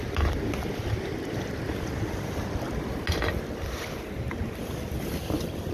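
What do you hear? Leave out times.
Steady wash of river water against the rocks with some wind on the microphone, under handling of a whitebait net.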